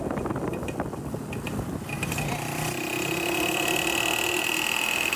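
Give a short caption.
A bike's motor running as it is ridden.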